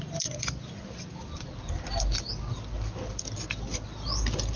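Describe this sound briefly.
Fresh banana leaves being folded and wrapped by hand: soft rustling broken by scattered sharp crackles and clicks.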